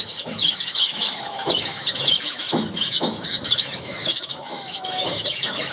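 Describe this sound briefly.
Many small birds chirping and twittering continuously in a busy, high-pitched chatter, with lower squeaky calls and rustles now and then.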